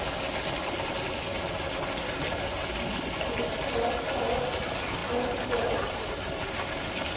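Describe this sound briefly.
A steady high-pitched hiss that holds at one level throughout, with faint voices in the background.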